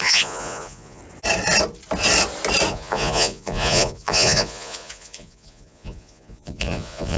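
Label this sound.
scraper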